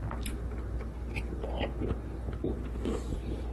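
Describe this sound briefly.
Close-miked chewing and biting of soft cantaloupe chunks: small wet mouth clicks and smacks.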